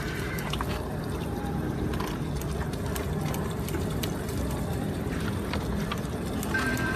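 Steady low background noise of a street food stall, with scattered light clicks and taps of utensils and paper wrappers as fried tofu and rice cake are portioned out.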